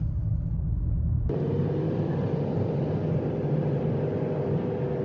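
Inside a moving car's cabin: steady engine and road noise. Just under one and a half seconds in it changes abruptly from a deep rumble to a louder, fuller rushing sound.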